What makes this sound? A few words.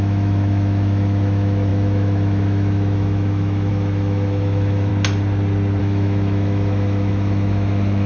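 microwave oven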